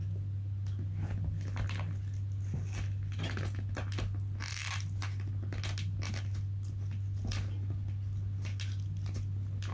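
A teething rough collie puppy gnawing on a rawhide bone: faint, scattered crunching and scraping clicks, with a louder crunchy patch about four and a half seconds in. A steady low hum runs underneath.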